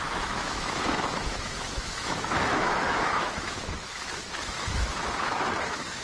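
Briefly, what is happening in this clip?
Skis scraping and hissing over snow on a downhill run.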